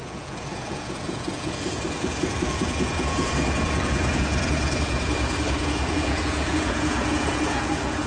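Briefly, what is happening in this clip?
Train running on the rails.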